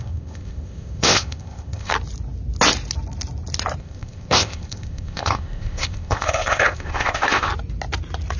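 Aluminium drink cans stomped flat with a shoe on asphalt: three sharp crunching crushes about a second and a half apart, with lighter knocks between. Near the end, crushed cans crinkle as they are handled.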